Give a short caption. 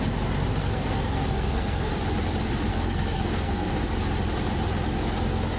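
Wheat thresher running at a steady speed, powered by a Fiat 480 tractor's diesel engine: a constant, even machine drone with a low hum.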